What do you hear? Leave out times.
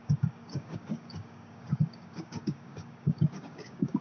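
Computer keyboard being typed on.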